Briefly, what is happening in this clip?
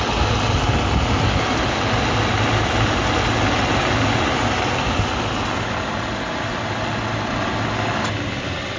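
Subaru H6 flat-six engine running at idle, heard up close at the front accessory belt drive with its pulleys spinning.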